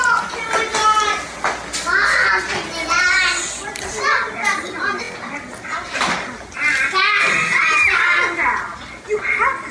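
Children talking and playing, their voices filling the whole stretch, loudest about seven and a half seconds in.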